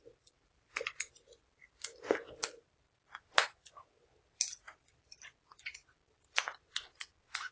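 Plastic IV administration set being handled and its spike pushed into the port of a saline fluid bag: faint scattered clicks and plastic crinkles, about a dozen over several seconds.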